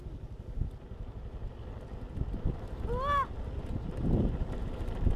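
Wind buffeting the microphone while riding a motor scooter along a bumpy dirt track, with a low rumble and a few heavy thumps. About three seconds in there is one short high call that rises and falls.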